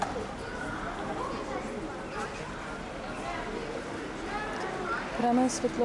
Secret listening to Eurydice, Celje, Slovenia - reading poems
reading Pier Paolo Pasolini poem with fragmented writings of my own realities (Petra Kapš)
first few minutes of one hour reading performance Secret listening to Eurydice 13 / Public reading 13 / at the Admission free festival.